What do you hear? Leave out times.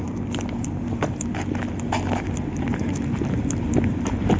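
Footsteps crunching over rough, gritty ground: many irregular small clicks and crackles over a low steady hum.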